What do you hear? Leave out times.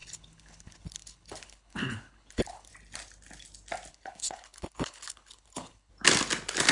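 Scissors snipping open small paper milk cartons, with the cartons rustling and crackling as they are handled and emptied into a plastic pitcher.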